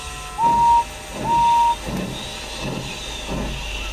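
Steam locomotive whistle giving two short toots, the second a little longer, followed by slow, evenly spaced chuffs as the engine starts pulling away.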